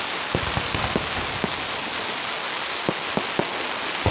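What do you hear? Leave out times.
Aerial fireworks going off.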